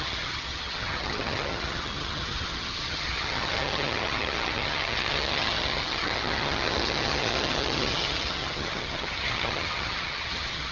Tamsui District, New Taipei City, Taiwan - Sound of the waves
On the beach, Sound of the waves
5 January 2017